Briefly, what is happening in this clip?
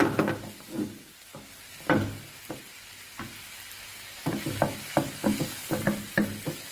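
Shrimp and broccoli sizzling in a frying pan with a steady hiss, while a wooden spatula scrapes and knocks against the pan in quick runs of strokes.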